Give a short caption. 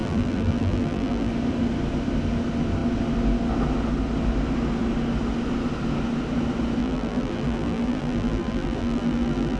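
Siemens SD-160 light rail car running along the track, heard from inside the driver's cab: a steady low hum over continuous wheel-on-rail rumble.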